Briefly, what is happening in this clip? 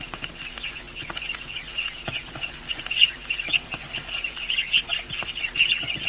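Budgerigar chicks in the nest box giving rapid, high, squeaky begging chirps.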